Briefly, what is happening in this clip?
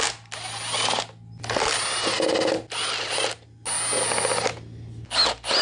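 Milwaukee Fuel brushless cordless power tool spinning out the 8mm valve cover bolts: a series of short whirring bursts, about eight of them.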